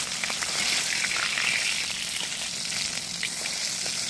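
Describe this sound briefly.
Small pomfret fish sizzling as they shallow-fry in hot oil in a steel kadai, a steady hiss with fine crackling. A metal spatula clicks lightly against the pan a few times as the fish are turned.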